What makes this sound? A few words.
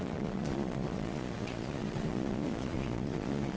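thunder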